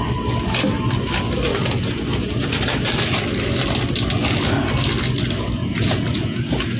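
Handling noise from fingers pressing and rubbing anti-fog film onto a plastic helmet visor: many small ticks and scrapes, with three sharper clicks, the loudest right at the start and others about a half and two and a half seconds in.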